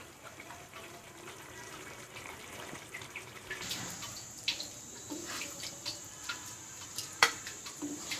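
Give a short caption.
Thick okra curry being stirred and scooped out of a pan with a spatula: faint wet sloshing and dripping, with a few sharp clinks of the spatula against the pan.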